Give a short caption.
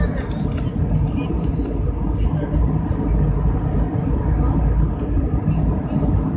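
Inside a jet airliner's cabin during the takeoff roll: the engines run at takeoff thrust, with a loud, steady low rumble from the wheels on the runway.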